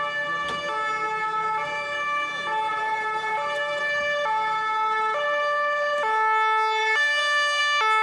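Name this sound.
ambulance siren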